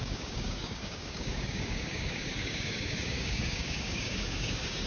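Fountain water splashing as a steady hiss that grows louder about two seconds in, over a low, uneven rumble on the microphone.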